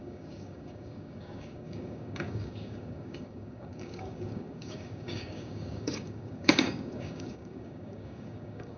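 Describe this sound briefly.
Metal cookware clinking and knocking now and then as aloo parathas are shaped in a metal dough dish and turned on a tawa over a wood fire: a handful of sharp knocks over a low steady background.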